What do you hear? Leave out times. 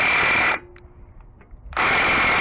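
Compact Milwaukee cordless impact wrench hammering in reverse on a 32 mm CV axle nut.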